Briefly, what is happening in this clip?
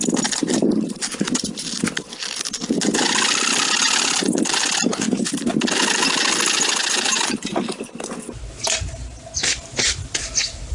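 Hand saw cutting through a plastic pipe with repeated back-and-forth rasping strokes.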